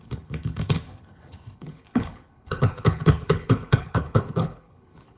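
A hand tool scraping and chipping at old vinyl floor covering: a few strokes at first, then a quick run of about eight scrapes a second lasting a couple of seconds.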